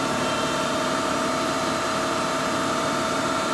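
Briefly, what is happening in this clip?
Semco VMC 1000 CNC bed milling machine running: a steady mechanical hum with a high whine and a few lower tones, holding even throughout.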